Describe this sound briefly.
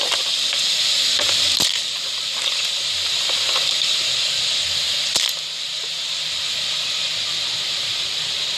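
Sea snails (aninikad) sizzling in a hot pot on a bed of sautéed onion and garlic.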